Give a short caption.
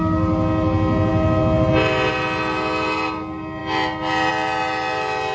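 Diesel passenger train's multi-note air horn sounding for the grade crossing.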